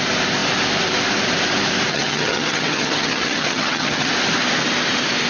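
Waterfall pouring into its plunge pool close by: a loud, steady rush of water with no letup.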